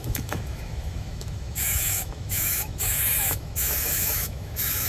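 3M Super 77 aerosol spray adhesive hissing out of the can in five short bursts, the first about two seconds in, after a few light clicks.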